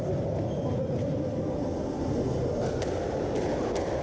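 Squash ball struck by racket and hitting the court walls as a rally starts: a few short, sharp knocks, the clearest about three seconds in, over a steady low rumble.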